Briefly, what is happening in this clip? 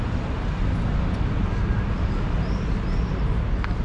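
City street ambience: a steady low rumble of road traffic with scattered voices of people walking by.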